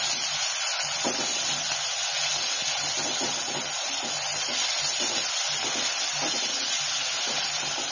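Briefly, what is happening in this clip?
Onions, curry leaves and green chilli paste sizzling steadily in hot oil in an aluminium kadai, with a plastic spatula stirring and scraping through them.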